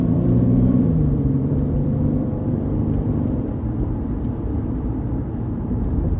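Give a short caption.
Car pulling away from a stop, heard from inside the cabin.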